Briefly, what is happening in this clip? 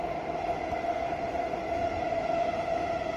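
SMRT C151B metro train running, heard from inside the carriage: a steady whine over the rumble of the wheels on the track.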